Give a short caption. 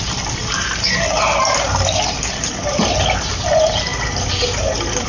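Mussel broth pouring in a steady stream from a stainless steel pot into a wok of hot oil.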